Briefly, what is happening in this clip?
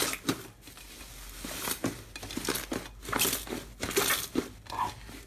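Thick slime mixed with pieces of aluminium foil being squeezed and kneaded by hand.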